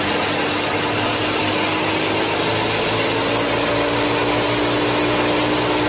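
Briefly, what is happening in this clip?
Small electric motor of a miniature model thresher running steadily while threshing wheat, a whine that wavers and dips in pitch a few times over a hiss of chaff being thrown out.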